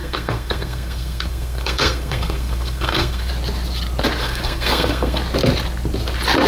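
Cardboard box and paper packaging being handled and opened: scattered rustles, scrapes and light taps, the sharpest about one and a half seconds in and several more towards the end, over a steady low hum.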